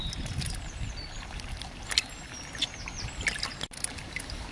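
Water splashing and dripping as a small carp is handled in wet hands over a bucket of water, against a steady low wind rumble, with a few faint bird chirps.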